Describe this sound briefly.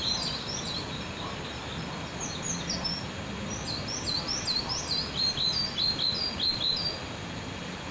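Small birds singing faintly: runs of quick, high chirps repeated in phrases with short pauses between them, over a soft background hiss.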